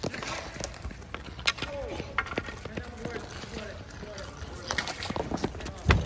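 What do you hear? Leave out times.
Ball hockey on an asphalt court: scattered sharp clacks of hockey sticks and the ball, with players shouting and calling out.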